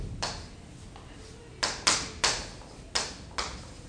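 Chalk on a chalkboard while writing: a quick series of sharp taps and short scratchy strokes, a couple near the start and a cluster of about five from about two seconds in.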